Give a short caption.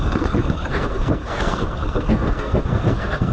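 Wind rush and tyre noise on a helmet camera as a Sur Ron Light Bee X electric dirt bike is ridden flat out over rock.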